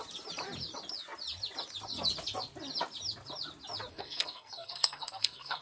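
Chickens clucking and chirping, with short high chirps repeating about four times a second, and a few light clicks.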